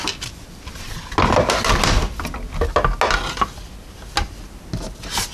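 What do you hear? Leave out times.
Clicks, knocks and rustling of a hand-cranked die-cutting machine and its plastic cutting plates being handled, with several short scraping stretches as the plate sandwich is cranked through the machine.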